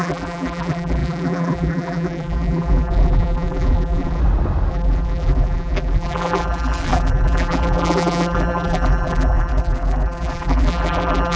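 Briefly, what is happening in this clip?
Off-road 4x4 driving.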